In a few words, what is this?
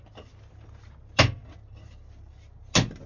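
knocking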